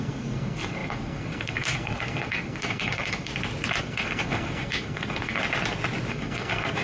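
Plastic bag of shredded cheese crinkling and crackling in the hands as the cheese is shaken out, with a few sharper clicks among the rustle.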